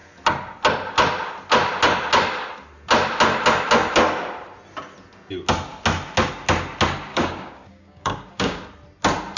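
Claw hammer driving nails through a plywood top into a wooden frame: runs of several quick, sharp blows, with short pauses between runs.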